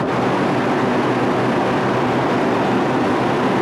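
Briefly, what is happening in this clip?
A Bombardier R142 New York City subway train pulling into the station and moving slowly along the platform: a steady, loud rumble of wheels on rail with a hum running through it.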